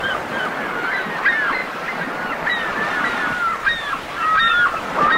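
A flock of birds calling over each other: many short, quick calls that overlap throughout.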